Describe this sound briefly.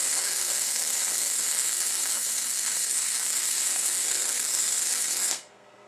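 MIG welding arc on a steel brake caliper bracket.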